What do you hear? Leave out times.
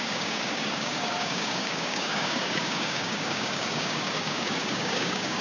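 Tsunami floodwater surging through a town with wrecked houses and debris, a steady rushing noise with occasional sharp cracks of timber and wreckage breaking.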